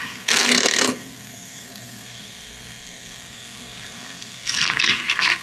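Handheld battery milk frother whisking a milky drink in a glass: loud hissing, churning spells at the start, about half a second in and again near the end, with a fainter steady run between them.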